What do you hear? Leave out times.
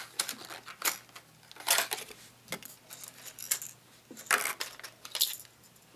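Hard clear plastic clamshell lure packaging being handled and pried open: irregular crisp clicks and crackles of the plastic.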